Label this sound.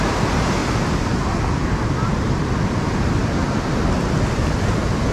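surf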